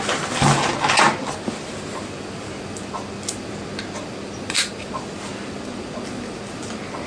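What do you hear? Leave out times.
Hands handling a cardboard accessory box and a plastic three-pin plug charger.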